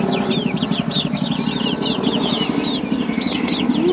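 A flock of young chickens peeping: many short, falling cheeps overlapping several times a second, over a steady low hum.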